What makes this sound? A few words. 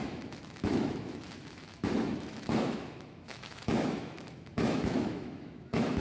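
firework cake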